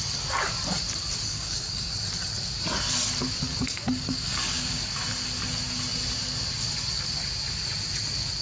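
Insects drone steadily and high-pitched. A few sharp knocks and rustles come about two and a half to three and a half seconds in, as a macaque climbs a tree trunk.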